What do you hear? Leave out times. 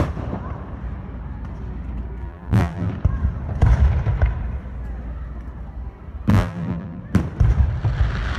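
Aerial firework shells bursting.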